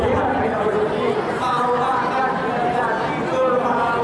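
Speech amplified through a microphone and loudspeaker, with the chatter of a large seated crowd.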